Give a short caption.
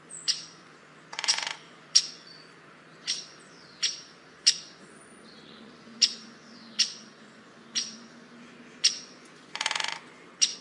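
Bird calls.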